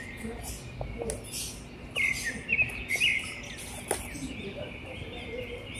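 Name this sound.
bird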